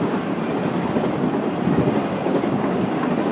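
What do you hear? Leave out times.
Autorack freight cars rolling past on steel wheels, a dense steady rumble and rattle on the rails.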